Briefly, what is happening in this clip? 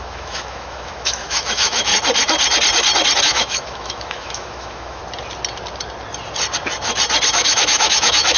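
Silky Pocketboy folding hand saw cutting through a red oak stick.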